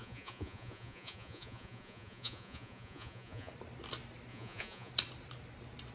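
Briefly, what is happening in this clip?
Close-miked chewing of king crab meat, with irregular small clicks and crackles from picking at the crab shell, over a faint steady low hum.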